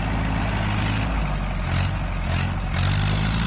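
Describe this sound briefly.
Old tractor's engine running under load as the machine is rocked back and forth to climb out of a hole.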